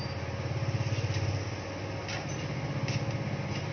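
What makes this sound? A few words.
tools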